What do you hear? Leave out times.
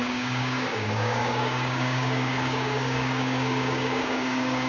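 Mantled howler monkeys roaring: a steady, low droning chorus with a few short dips and breaks.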